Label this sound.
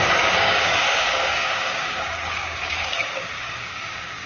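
water pouring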